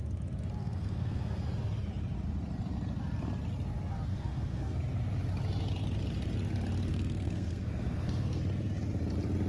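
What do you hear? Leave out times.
A procession of cruiser and touring motorcycles riding slowly past in a steady stream, their low exhaust note continuous.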